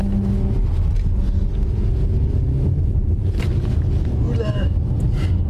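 Mercedes-Benz E300de's four-cylinder diesel engine pulling under a hard standing-start acceleration in Sport Plus mode, heard from inside the cabin as a loud, low rumble.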